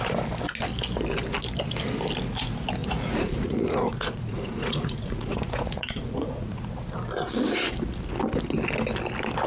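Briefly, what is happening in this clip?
Close-miked eating sounds: a person slurping and chewing saucy instant black-bean noodles with wet, irregular mouth clicks and smacks.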